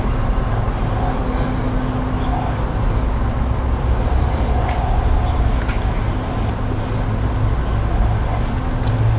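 A steady low mechanical hum over a continuous outdoor rumble, with no breaks or changes.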